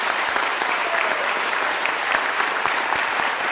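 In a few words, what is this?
applause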